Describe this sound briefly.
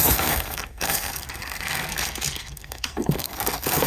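Clear plastic zip-top bag crinkling as it is handled.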